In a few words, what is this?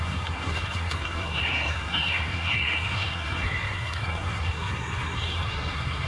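river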